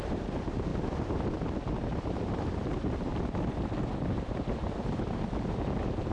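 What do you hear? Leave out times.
Steady wind buffeting the microphone out on open sea, a dense low rumble with the wash of sea water beneath it.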